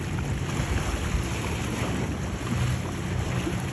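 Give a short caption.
Steady low drone of motorboat outboard engines running on the inlet, with wind buffeting the microphone and choppy water washing.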